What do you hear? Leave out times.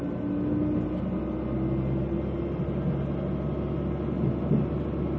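KiHa 120 diesel railcar under way, heard from inside the car: a steady diesel engine drone over a low rumble, its note sliding up and down several times, with a few faint clicks.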